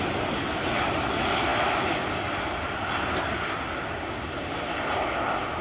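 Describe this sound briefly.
Airbus A400M's four turboprop engines on landing approach, flying past low.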